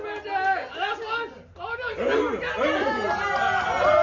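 Several people talking at once in a room: overlapping chatter from a small group of adults and children, with a brief lull about halfway through.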